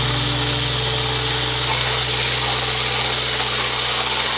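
Electric stick blender with a whisk attachment running steadily at a constant speed, whipping egg whites in a stainless steel bowl into a stiff foam.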